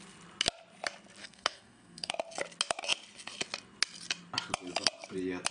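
Metal spoon clinking and scraping against a glass blender bowl and an enamel bowl, irregular sharp taps, as chopped onion, garlic and dill are scraped out onto mushroom mince.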